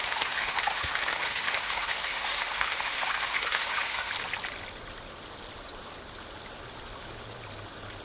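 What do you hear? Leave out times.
Shallow creek water trickling and babbling at the bank, a dense hiss full of small splashes.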